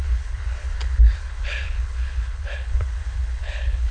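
A man breathing hard in soft puffs about a second apart, catching his breath after landing a wingsuit BASE jump. Wind rumbles on the microphone, with a few light handling knocks.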